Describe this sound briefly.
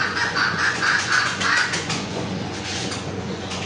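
A cow being milked by hand.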